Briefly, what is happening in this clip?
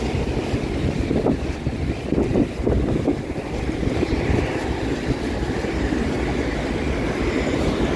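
Street traffic on a city avenue.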